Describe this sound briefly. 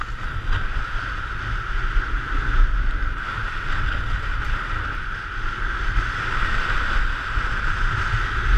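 Wind buffeting the microphone of a ski helmet camera at speed, a heavy rumble, with the steady hiss and scrape of skis carving on hard-packed snow.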